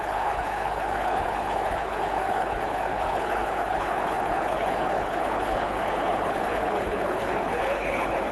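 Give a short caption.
Football stadium crowd cheering a goal: a steady mass of voices with no single words picked out.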